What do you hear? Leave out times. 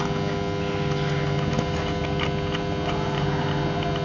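Steady electrical hum made of several even tones, with a few faint clicks as a screwdriver and a plastic switch board are handled.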